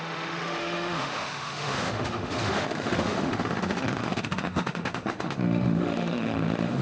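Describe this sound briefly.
Rally cars driven flat out past the roadside. Their engines rev high and drop back with each gear change, over and over, with many sharp cracks between the revs.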